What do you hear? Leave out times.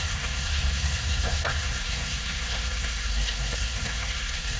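Steak meat sizzling as it fries in a pan on a portable camp stove, the sizzle steady and growing slightly louder.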